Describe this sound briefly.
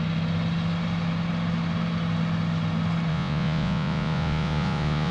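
John Deere 8245R tractor's diesel engine running steadily under load while pulling a Case IH chisel plow, growing louder as the tractor approaches.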